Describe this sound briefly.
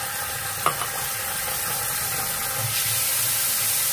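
Sugar, oil and a spoonful of Chinese paste sizzling steadily in a hot nonstick frying pan.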